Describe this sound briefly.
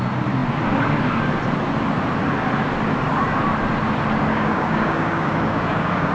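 Steady low drone of a container ship's engine under way, a constant hum over a broad hiss.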